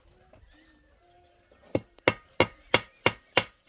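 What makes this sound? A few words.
wooden knocking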